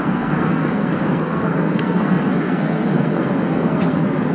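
Steady wind noise rushing over the microphone, with a few faint ticks.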